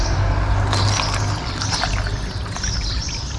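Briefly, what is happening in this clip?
Small birds chirping over and over, with sharp clicks of a cat crunching dry kibble.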